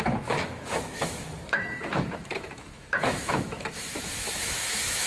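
Hudswell Clarke 0-6-0ST saddle tank steam locomotive working slowly, with a chuff of exhaust about twice a second and a short squeal with some of them. From about four seconds in the chuffs give way to a steady hiss of escaping steam that grows louder.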